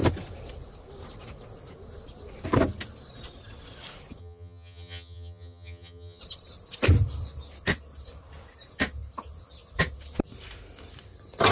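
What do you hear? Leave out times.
Scattered light knocks and taps.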